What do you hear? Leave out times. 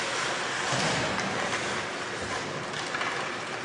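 Ice hockey play on an indoor rink: skate blades scraping the ice and sticks clacking against the puck and ice, with a few sharper knocks over a steady din.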